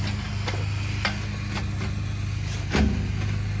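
A steady low hum like an engine running, with a few light clicks and one sharper knock about three seconds in from a galvanized metal tub being handled on a wooden countertop.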